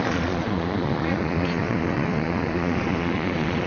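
Steady rushing hiss of rain and river water, with wind on the microphone.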